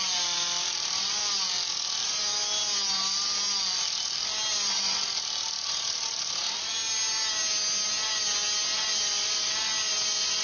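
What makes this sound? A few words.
die grinder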